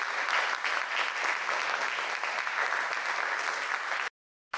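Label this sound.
applause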